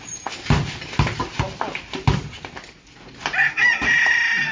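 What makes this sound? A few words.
rooster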